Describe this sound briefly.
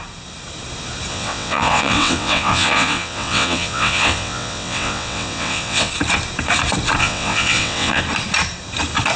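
Saw chain on a Pioneer Partner 500 chainsaw's bar being worked by a gloved hand, the links clicking and rattling in irregular runs with short pauses.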